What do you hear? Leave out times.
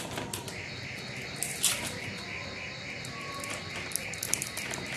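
Small clicks, scrapes and rustles of fingers working insulating tape off a small ferrite transformer from a home theater's power supply.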